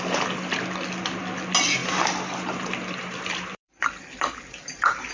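Metal spatula stirring and scraping chicken curry in a steel kadai, with a faint sizzle and a low steady hum. This stops suddenly about three and a half seconds in and is followed by a few sharp clicks.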